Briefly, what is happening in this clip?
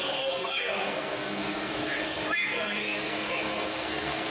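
Super stock diesel pulling truck's engine running under load.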